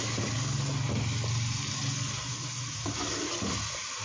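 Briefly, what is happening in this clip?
Chicken pieces and spiced masala frying in oil in a metal pan, with a steady sizzle as a steel spoon stirs and scrapes them.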